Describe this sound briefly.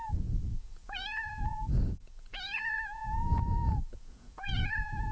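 Domestic cats meowing in a string of spliced recordings.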